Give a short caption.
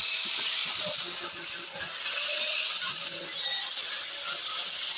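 Angle grinder with an abrasive disc grinding red paint off small metal plates, a steady high whine and hiss.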